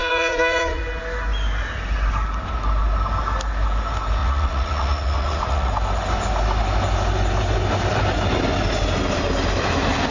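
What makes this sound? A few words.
train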